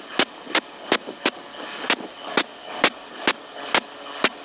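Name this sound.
ticking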